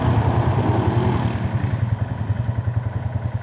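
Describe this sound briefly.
Several ATV (four-wheeler) engines revving and accelerating in turn as the quads pull away.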